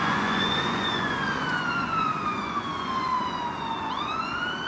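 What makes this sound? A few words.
siren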